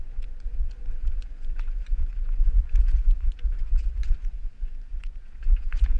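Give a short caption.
Mountain bike riding fast down a dirt singletrack: a steady low wind rumble on the microphone.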